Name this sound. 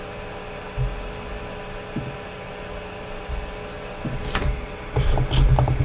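computer keyboard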